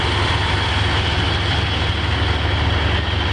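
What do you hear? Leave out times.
Loud, steady machinery noise.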